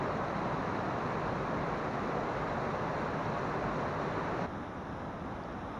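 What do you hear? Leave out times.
Steady rush of the Beltertuyuk waterfall's cascade, white water pouring through a narrow rock gorge.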